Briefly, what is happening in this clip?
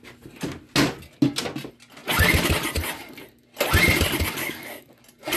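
Small go-kart engine being pull-started: several short cranking pulls on the recoil starter.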